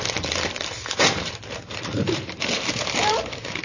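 Foil potato-chip bag crinkling and rustling as a hand rummages in it and pulls out chips, loudest about a second in.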